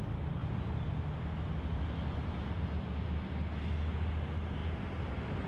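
Peppercorn A1 Pacific steam locomotive 60163 Tornado approaching at speed, running light engine: a steady, loud, low rumble with no separate exhaust beats to be made out.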